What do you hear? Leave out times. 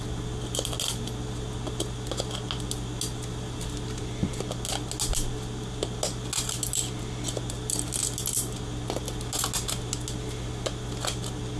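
Hand snips cutting away leftover 3D-printed plastic support material: irregular sharp clicks and small snaps as pieces are cut and broken off, coming in clusters. A faint steady low hum runs under them.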